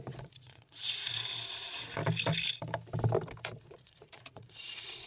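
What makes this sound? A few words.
ice auger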